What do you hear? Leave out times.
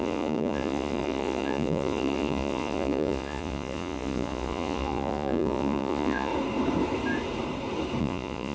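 Gayabaru Malam Selatan passenger train running along the track, heard from inside the rear of its last carriage. The wheels rumble steadily on the rails, with irregular knocks and rattles from the wheels and car body.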